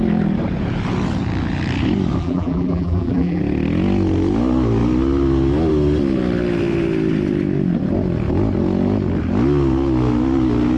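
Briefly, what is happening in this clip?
Honda CRF230 dirt bike's single-cylinder four-stroke engine heard from on the bike while it is ridden hard around a motocross track. The engine note climbs and drops over and over with throttle and gear changes.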